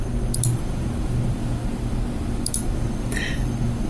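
Computer mouse button clicks, quiet and sharp, in two quick pairs: one about half a second in and another near three quarters of the way through.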